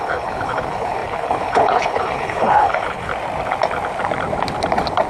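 Mountain bike descending a dirt singletrack: tyres rolling over dirt and loose stones with a steady rush, and scattered sharp clicks and knocks as the bike rattles over bumps.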